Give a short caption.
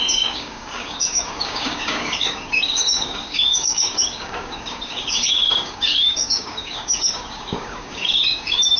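Domestic canaries singing.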